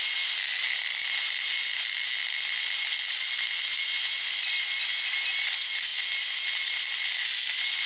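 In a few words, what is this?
car interior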